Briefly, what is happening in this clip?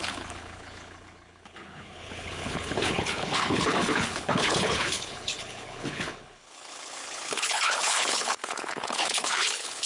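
A car tyre rolling over liquid-filled drink cartons and plastic bottles and crushing them, with the car's engine running.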